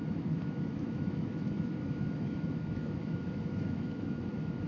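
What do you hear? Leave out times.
Steady cabin noise of a jet airliner on approach, heard from a seat over the wing: a dense, low rush of engine and airflow noise with a faint steady whine on top.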